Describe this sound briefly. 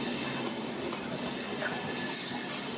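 LHB passenger coach wheels screeching against the rails as the train moves out slowly, with repeated high-pitched squeals over a steady rolling rumble and some clatter.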